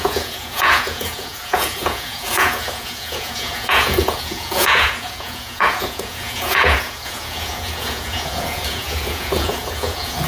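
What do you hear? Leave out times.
Kitchen knife chopping peeled winter melon into chunks on a wooden board.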